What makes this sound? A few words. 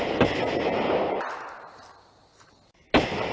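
gunshot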